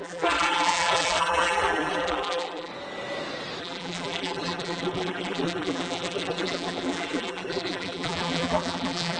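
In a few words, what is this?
train horn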